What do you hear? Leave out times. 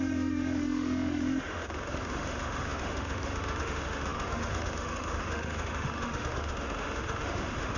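Enduro dirt bike engine being ridden over rocks and roots, revving up and falling back again and again.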